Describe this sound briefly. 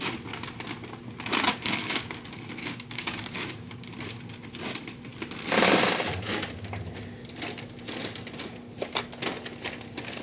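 Gift wrapping paper crinkling, rustling and tearing as a toddler's hands pull at a wrapped present, in short irregular crackles.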